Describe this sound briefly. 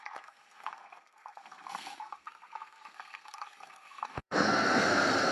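Filtered water trickling from a squeeze-bottle filter into a metal pot.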